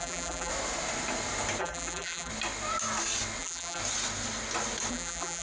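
Gulab jamun dough balls deep-frying in a pan of oil: a faint, steady sizzle with scattered light clicks.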